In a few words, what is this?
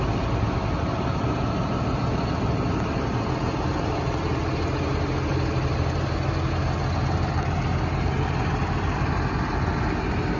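tractor engine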